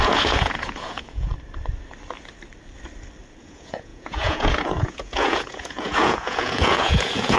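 Footsteps crunching in frozen snow. The crunches die away after about a second, there is a quiet pause of a couple of seconds, and then the steps start again at walking pace about halfway through.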